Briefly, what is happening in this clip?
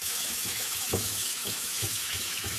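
Hands working salted napa cabbage leaves, with irregular crinkling and squishing.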